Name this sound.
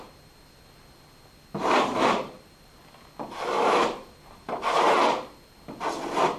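drywall knife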